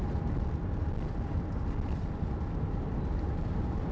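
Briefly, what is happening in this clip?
Steady cabin noise inside an Airbus A380 taxiing after landing.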